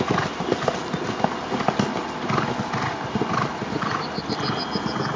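Hoofbeats of a horse cantering, a steady run of dull thuds. About four and a half seconds in there is a brief high, rapid chirping.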